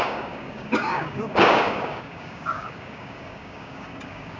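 A steel flat file rasping and knocking against metal three times in quick succession, each a short rough scrape, the last two close together about a second in.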